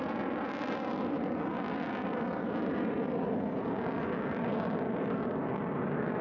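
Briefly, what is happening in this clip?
Saab JAS 39 Gripen's Volvo RM12 turbofan roaring loudly as the fighter manoeuvres overhead.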